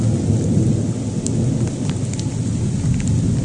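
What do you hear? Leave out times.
Thunderstorm: thunder rumbling on and off in long swells, over steady rain with scattered sharp ticks of drops.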